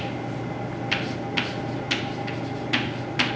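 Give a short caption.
Chalk writing on a blackboard.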